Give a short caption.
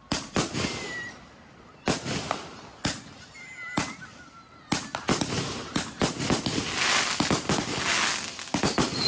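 Fireworks and firecrackers going off close by.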